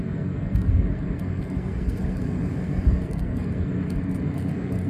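Steady low hum of room air conditioning, with a few faint scrapes and taps as a hobby knife presses masking tape into the edge of a plastic RC wheel rim.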